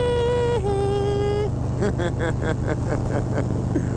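Harley-Davidson V-twin motorcycles cruising steadily at highway speed. Near the start the loudest thing is a two-note tone, a higher note held about a second and then a lower one, followed by short snatches of voices.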